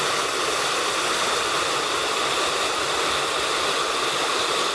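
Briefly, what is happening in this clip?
Water of a clear mountain stream rushing steadily over a small cascade of rock ledges.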